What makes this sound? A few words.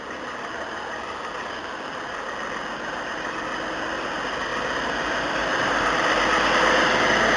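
vehicle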